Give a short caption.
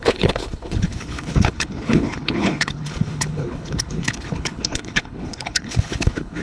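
Irregular clicks, taps and knocks of hands working with tools and a caulk gun while sealing the seams of FRP shower wall panels.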